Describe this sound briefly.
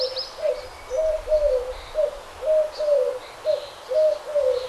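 Birds calling.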